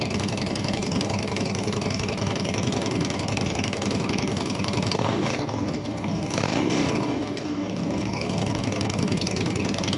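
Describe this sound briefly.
Harley-Davidson Twin Cam 103 V-twin running through a Two Brothers Racing 2-into-1 exhaust.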